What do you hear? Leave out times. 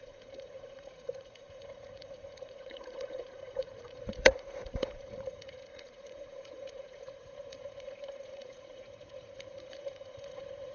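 Underwater sound picked up by a camera in a waterproof housing.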